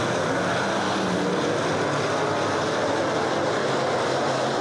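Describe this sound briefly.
Several B-Modified dirt-track race cars' V8 engines running hard at racing speed as the pack passes, a loud, steady wall of engine noise.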